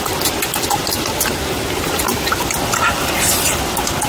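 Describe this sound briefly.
Wet chewing and lip-smacking of people eating braised pork leg by hand: an irregular run of sharp smacks and clicks, over the steady rush of a shallow stream.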